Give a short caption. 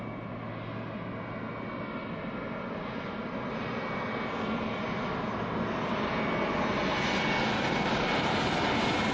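Airbus A320neo's Pratt & Whitney PW1100G geared turbofans on landing approach, growing steadily louder as the jet comes in. A high whine falls in pitch as it passes close.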